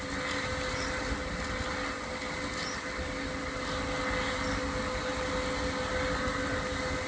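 Plough dredger's engine drone carrying across the water: a steady, even hum with a constant tone and a low rumble beneath it.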